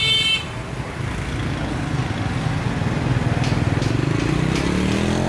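Street traffic: a horn toot that cuts off about half a second in, then a steady low engine rumble from passing vehicles, with one engine rising in pitch near the end.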